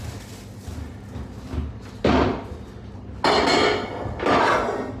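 Kitchen canisters being set down and shifted on a countertop: three sharp knocks with clattering tails, about a second apart, after a couple of seconds of quiet.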